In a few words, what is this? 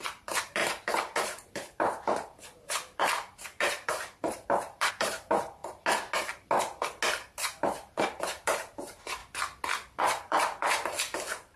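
spoon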